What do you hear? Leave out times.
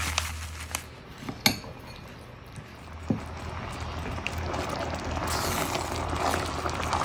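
A metal spoon clinking and scraping against a ceramic bowl.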